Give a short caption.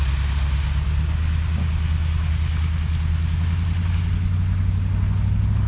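Vehicle driving on a wet road, heard from inside the cab: a steady low engine and road rumble.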